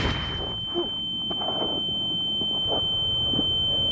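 The tail of a pistol shot dies away, then a single steady high-pitched ringing tone holds on: the film's ear-ringing effect after the gunshot. A few faint knocks sound underneath.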